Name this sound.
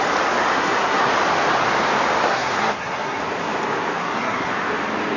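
stream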